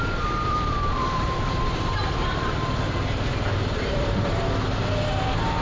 南館公有零售市場, Nanxing St., Yilan City - Walking in the market
Walking in the market, Traffic sound, Garbage truck arrives.
Yilan County, Taiwan, 7 December 2016